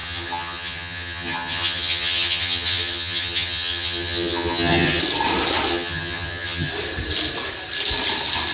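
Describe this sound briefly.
Water running from a wall tap and splashing into a tiled washing trough as a man washes his hands, face and forearms under the stream.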